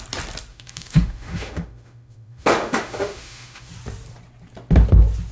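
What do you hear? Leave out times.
Panini Excalibur basketball card packs and their box being handled: wrappers crinkling and tearing, with repeated dull thuds as packs and box are set down on the table.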